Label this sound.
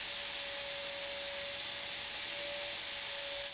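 motor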